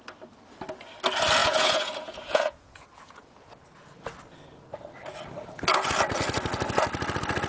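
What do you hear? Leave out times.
A 1961 McLane edger's 2 HP Briggs & Stratton engine being pull-started from cold on choke.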